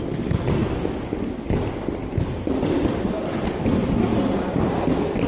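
Irregular thuds and slaps ringing around an indoor sports hall: balls bouncing and feet landing on the court.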